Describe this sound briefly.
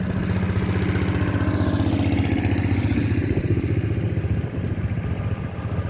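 Old farm tractors' engines running as the tractors drive past one after another, each engine swelling as it comes close and fading as it moves off.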